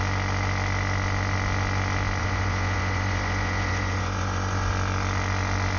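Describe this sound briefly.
Electric 12-volt inflation pump running steadily, its motor humming as it pumps air through the hose into an inflatable boat.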